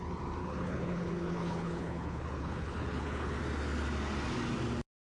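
Road traffic noise with a motor vehicle's engine running steadily. The sound cuts out abruptly for a moment near the end.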